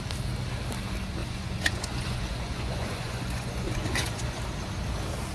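Water bubbling up out of the soil at the foot of a downspout, with a few small pops, over a steady low hum.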